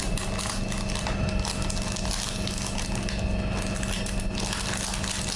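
Close crackling and crinkling handling noise from small things worked in the hands, a dense run of tiny clicks, over a steady electrical hum.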